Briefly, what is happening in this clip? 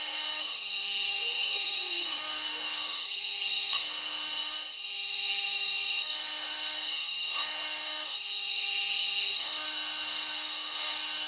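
Milling machine spindle running with an end mill cutting a radius into a metal workpiece on a rotary table.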